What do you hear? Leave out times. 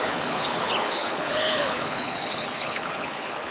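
Small songbirds chirping: scattered short, high calls over a steady outdoor background hiss, growing gradually quieter.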